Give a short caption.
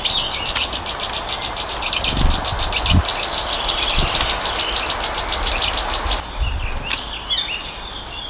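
Small songbirds chirping and calling.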